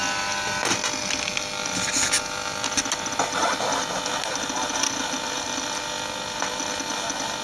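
Homebuilt shortwave receiver's speaker giving a low hiss with several steady faint tones running through it. Scattered sharp crackles and clicks punctuate it, the loudest about half a second in.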